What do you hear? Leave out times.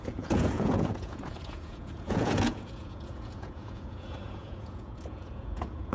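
Cardboard shoe boxes being handled and crushed underfoot on concrete.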